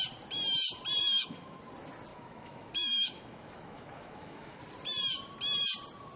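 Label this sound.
bird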